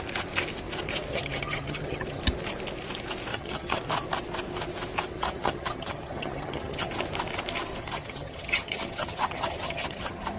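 Rabbit chewing shredded cabbage: a faint, rapid crunching of quick bites, several a second, easing off near the end.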